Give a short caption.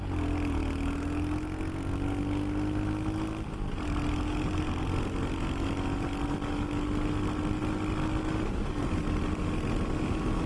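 Royal Enfield Hunter 350's single-cylinder engine revving up as the motorcycle pulls away.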